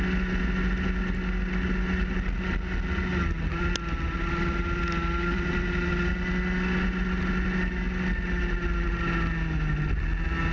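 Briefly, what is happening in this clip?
Vortex ROK two-stroke kart engine at full race pace.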